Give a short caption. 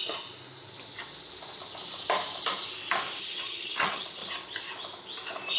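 Metal ladle scraping and clinking against a wok as eggs are stirred and scrambled, with many sharp clinks and runs of quick, high scraping strokes.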